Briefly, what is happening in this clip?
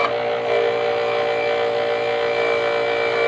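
Small motorized root-crop grater's electric motor running with a steady whine while a piece of ginger is pressed by hand against the spinning grating drum.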